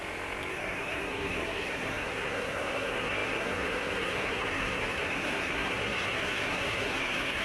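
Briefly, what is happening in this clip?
Wind and road noise from a Yamaha scooter being ridden, growing steadily louder as it gathers speed.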